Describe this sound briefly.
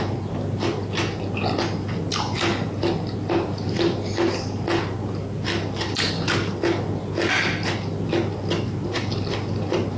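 A person chewing food with the mouth closed.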